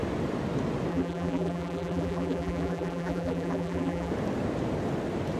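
Ocean surf: a steady rush of waves without distinct breaks.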